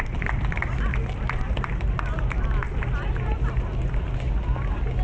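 Indistinct voices of people around, with many short clicks and taps, over a steady low hum.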